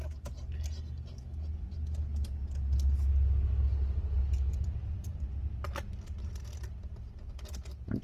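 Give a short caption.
Precision screwdriver driving small screws back into a laptop's aluminium bottom cover: scattered light clicks and ticks of the bit, screws and hands on the metal case.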